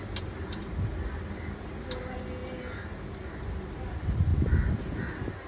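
Sharp clicks and low rumbling handling noise as a fan blade is worked onto an air-conditioner outdoor-unit motor, with a bird cawing a few times in the second half.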